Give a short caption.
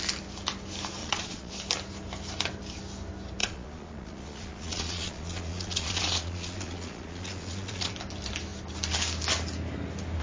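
Scattered light clicks and knocks.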